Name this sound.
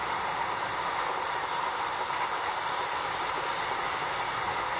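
train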